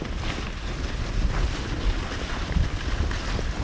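Wind buffeting the microphone of a camera carried by a skier moving fast downhill, a gusty low rumble, with the steady hiss and scrape of skis running on hard-packed groomed snow.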